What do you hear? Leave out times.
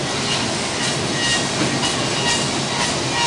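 Woodworking machines in a wooden-hanger workshop running together.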